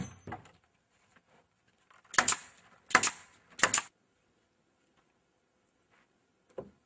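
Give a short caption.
Hammer blows on wood during carpentry on a wooden chicken coop: scattered knocks.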